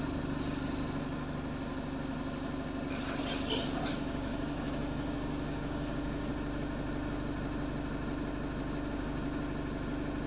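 Diesel engine of an Alexander Dennis Enviro200 single-deck bus idling steadily, heard from inside the passenger saloon. A brief hissing burst about three seconds in is the loudest sound.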